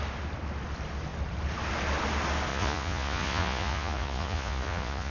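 Sea waves washing onto a sandy beach, with wind rumbling on the microphone; a wave swells up and falls away about one and a half to two and a half seconds in.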